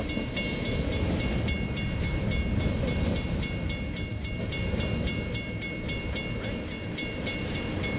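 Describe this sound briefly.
Double-stack intermodal container well cars rolling past on steel rails: a steady low rumble with rapid, continuous wheel clicks, and a faint steady high whine running underneath.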